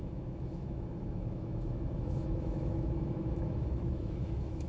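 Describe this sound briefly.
Car engine and road rumble heard from inside the cabin.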